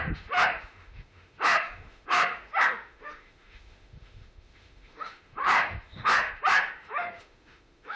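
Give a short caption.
Pitbull puppy barking: about sixteen short, sharp barks in groups of two to four.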